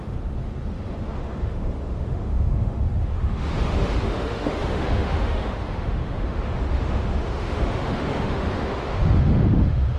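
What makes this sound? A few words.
surf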